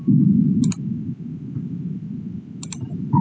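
Computer mouse clicks: a quick double click about half a second in and a short cluster of clicks about two and a half seconds in. A brief low rustle comes just before the first clicks.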